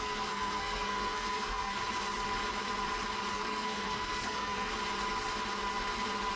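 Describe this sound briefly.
KitchenAid stand mixer running steadily, its motor giving a constant whine as the rubber-edged beater blade turns through cake batter in a stainless steel bowl.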